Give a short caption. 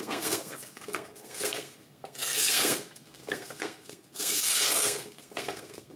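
Camillus folding knife blade slicing through paper.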